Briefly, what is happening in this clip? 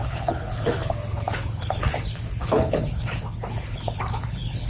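A macaque grooming a man's hair at close range: scattered small clicks and rustles as its fingers pick through the hair, over a low steady hum.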